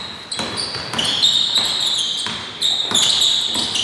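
Basketball sneakers squeaking repeatedly on a hardwood court in short, high chirps, mixed with the thuds of the ball bouncing and players' footfalls during live play.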